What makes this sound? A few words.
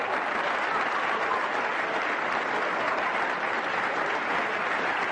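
applause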